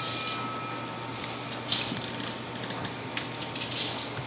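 The ringing of a lightly struck metal measuring spoon dies away over the first second and a half. Then come a few faint clicks and scrapes as kosher salt is scooped from its container, over a steady low hum.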